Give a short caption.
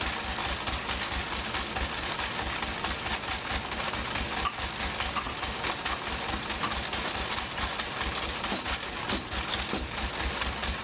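Vertical bandsaw mill machinery running steadily, with a fast, even low throb under a constant mechanical noise.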